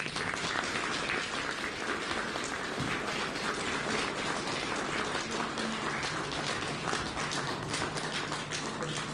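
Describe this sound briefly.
Audience applauding.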